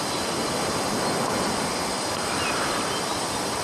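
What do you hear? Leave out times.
River water flowing past the bank, a faint steady rush, with a few faint clicks.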